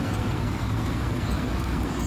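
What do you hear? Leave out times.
Steady rolling and wind noise of a bicycle being ridden, with a low hum underneath.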